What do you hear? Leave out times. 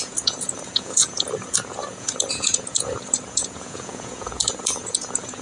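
Kittens suckling on each other.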